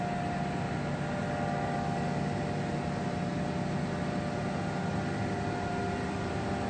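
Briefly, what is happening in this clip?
Rotary screw air compressor running steadily: a low mechanical drone with several steady whining tones over it.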